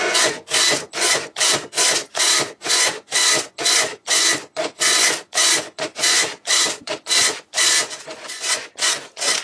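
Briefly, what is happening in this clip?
Epson FX-80 dot-matrix printer printing a program listing line by line.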